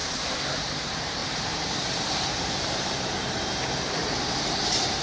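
Road traffic: cars driving off and passing close by, with engine and tyre noise over a steady rush.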